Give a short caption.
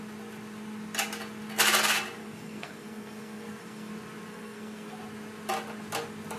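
Portable table saw running with a high motor whine that sags in pitch several times as boards are pushed through the blade.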